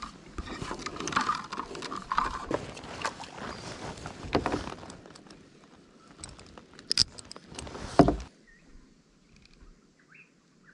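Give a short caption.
Fishing gear being handled and cast from a kayak: repeated knocks and clicks against the hull over a steady hiss.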